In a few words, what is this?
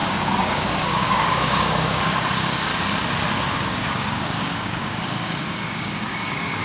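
vehicle engine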